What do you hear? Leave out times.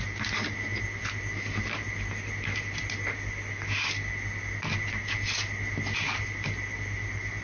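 Scattered small clicks and taps of hands handling a USB power bank, a Digispark ATtiny85 board and jumper wires, plugging the board in, over a faint steady hum and a high whine.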